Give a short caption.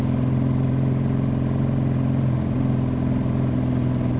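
Bass boat's outboard motor running steadily under way, a constant low drone that holds one pitch throughout, with a steady hiss above it.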